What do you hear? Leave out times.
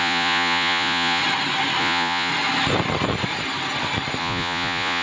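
Sawmill band saw running, its blade ripping lengthwise through a red meranti log with a steady sawing noise.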